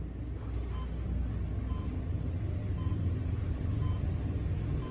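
Schindler PORT-modernized elevator car travelling upward at speed, with a steady low rumble and hum from the ride. A faint short beep sounds about once a second, in step with the floors going by.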